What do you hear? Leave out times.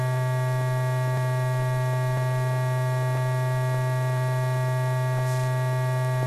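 Steady electrical mains hum in an old film soundtrack: a strong low drone with several fainter steady tones above it, broken only by a few faint clicks.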